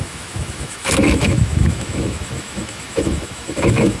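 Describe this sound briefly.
Handling noise close to the microphone: a few irregular knocks and scrapes with quiet between them.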